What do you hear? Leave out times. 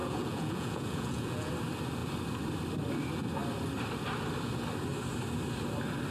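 Steady room noise, a continuous hiss and rumble, with faint indistinct murmurs now and then.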